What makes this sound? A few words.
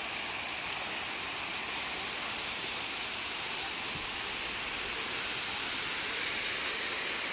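stream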